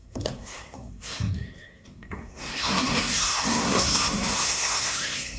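The heated blade of a PS15 TruckStar Plus tyre regroover slicing a groove into the rubber sidewall of a Bel-160M tyre. It makes a steady rasping hiss that starts about two and a half seconds in and lasts about three seconds, after a few soft handling sounds.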